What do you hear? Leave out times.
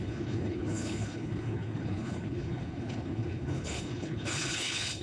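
Loaded container wagons of a freight train rolling past at trackside: a steady low rumble of steel wheels on rail.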